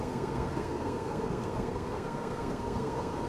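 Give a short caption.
A car's road and engine noise, heard from inside while driving at a steady speed.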